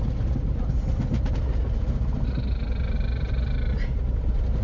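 Mercedes-Benz 1418 4x4 truck driving over a rough dirt track, with its diesel engine and road noise making a steady heavy rumble inside the cab. A few knocks come about a second in, and a high squeak lasting about a second and a half comes about halfway through.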